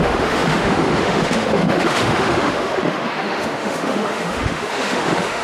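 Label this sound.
river rapids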